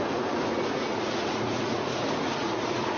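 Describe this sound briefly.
A hand-held pad scrubbing a car's window glass coated in cleaning paste, rubbing in repeated strokes to lift water and acid-rain spots.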